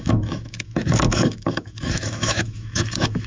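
Irregular knocks, clicks and scraping from hands and tools doing fitting work, the sharpest knocks near the start and about a second in, over a steady low hum.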